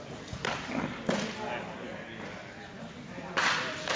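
Sharp smacks of a baseball into leather gloves: two brief ones about a second in and a louder, slightly longer one near the end.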